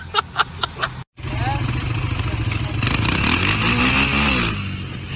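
Voices and clicking for about a second, cut off suddenly; then an ATV engine runs loudly and revs, its pitch rising about three seconds in before easing off near the end.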